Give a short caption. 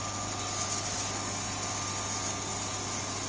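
EB60 drum coffee roaster running.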